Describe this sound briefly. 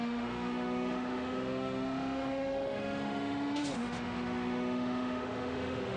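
Honda S2000 race car's four-cylinder VTEC engine at full throttle, heard from inside the cockpit.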